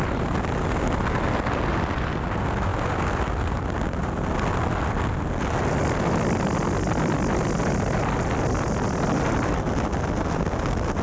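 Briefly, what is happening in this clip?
Light airplane's engine and propeller running hard in low flight, heard from its tail under heavy wind rush on the microphone.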